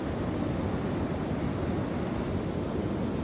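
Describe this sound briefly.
Boise River water rushing over shallow riffles and small rapids.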